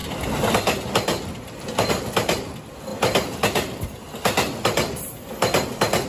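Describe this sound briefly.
JR 651 series electric train passing close by on an open-deck railway bridge: a loud running rumble with the wheels clacking over rail joints, the clacks often coming in quick pairs as each bogie crosses.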